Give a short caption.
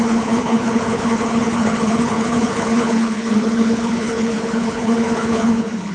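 Twin-engine Honda Civic drift car running at high, steady revs.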